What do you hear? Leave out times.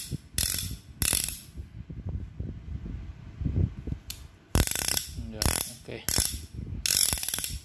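MCC 22×24 mm ratchet wrench worked back and forth by hand, its pawl clicking in short runs.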